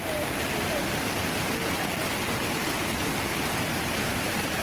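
Steady rush of river water flowing over rocks, with a few faint short chirps now and then.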